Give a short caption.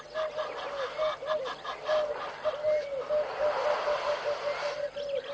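A dense chorus of many animals calling without a break at the waterhole.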